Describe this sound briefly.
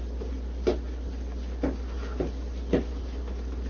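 Soft, irregular taps and light knocks of hands rolling cinnamon roll dough into a log on a stainless steel worktable, about ten in all.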